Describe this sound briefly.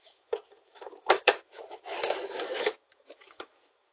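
Cardboard Funko Pop box and the clear plastic bag around the vinyl figure being opened and handled: a run of sharp clicks, scratches and plastic crinkling.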